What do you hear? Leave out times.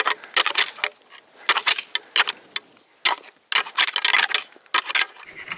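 Deer antlers rattled together in three spells of sharp clattering clicks, the way a hunter imitates two whitetail bucks sparring to call in a buck during the rut.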